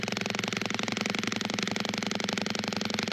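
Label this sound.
jackhammer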